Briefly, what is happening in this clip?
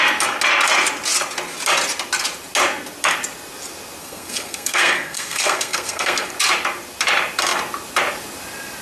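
Hot steel parts and tongs clinking and knocking against a steel can as the freshly heat-blued parts are lowered in to quench, smoke coming off them.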